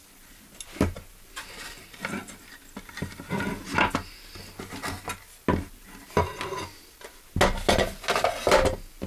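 Handling noise from a plastic ABS project box and a steel bracket on a wooden tabletop: irregular knocks, clicks and rubbing as the box is turned over and screws and washers are fitted. The two loudest knocks come about two-thirds of the way through.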